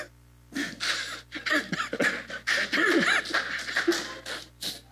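A man laughing breathily in short, uneven bursts, starting about a second in.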